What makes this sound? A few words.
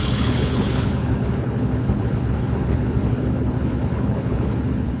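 race car engine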